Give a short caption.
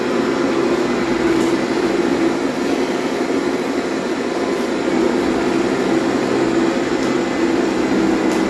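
Xiaomi Mi Robot Vacuum-Mop Essential robot vacuum running steadily as it cleans a tiled floor: an even whirring hum from its suction fan and brushes.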